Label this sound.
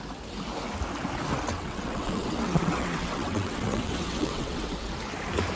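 waves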